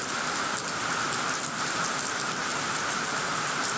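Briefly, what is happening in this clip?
Heavy downpour falling on dense tree foliage: a steady, even rush of rain that holds unchanged throughout.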